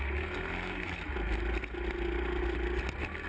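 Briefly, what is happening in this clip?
Honda 50cc four-stroke single-cylinder dirt bike engines running, the nearest engine's pitch rising and falling with the throttle over a heavy low rumble.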